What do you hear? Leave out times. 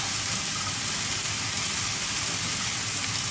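Diced carrot, onion and other vegetables sizzling steadily in hot olive oil in a frying pan, just tipped in to start softening for a sofrito.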